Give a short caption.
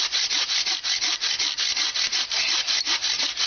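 A hand saw cutting through a green, pale-barked branch in rapid, even back-and-forth strokes, a steady rhythmic rasp of teeth in wood.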